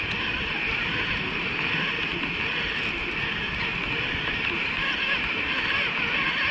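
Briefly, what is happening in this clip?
Fishing reel being wound in at a steady pace, a continuous whirr as the lure is retrieved.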